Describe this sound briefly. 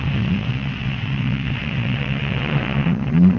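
Car engine running and climbing in revs in short pulls during slides, over a steady hiss of studless winter tyres sliding on snow-covered ice.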